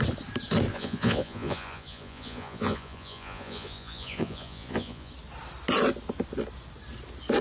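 Kitchen knife dicing an onion by hand, the blade knocking irregularly on the cutting surface: a few quick strokes at the start, a single one around three seconds in, and another short run of strokes near six seconds.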